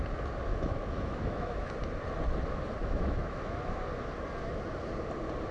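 Steady road traffic passing on the bridge roadway beside the walkway, mixed with wind buffeting the microphone.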